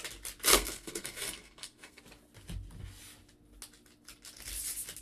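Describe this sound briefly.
Plastic trading-card pack wrappers crinkling and tearing as packs are ripped open and handled, in irregular bursts.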